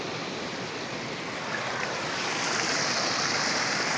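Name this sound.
river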